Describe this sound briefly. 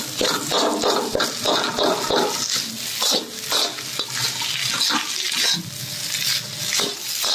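Metal ladle scraping and knocking against a wok as fried rice is stir-fried, in quick irregular strokes, over a light sizzle.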